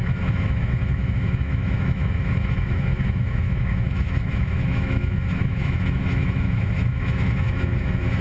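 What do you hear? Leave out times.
Outboard jet motor running steadily while the boat is under way.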